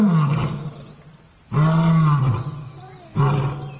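Male lion roaring: a series of loud, deep calls, each about a second long, three in a row with the last one shorter.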